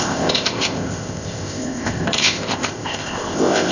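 Steel nails clinking against one another as they are laid in a row on a table: light metallic clicks in two small clusters, about half a second in and again about two and a half seconds in.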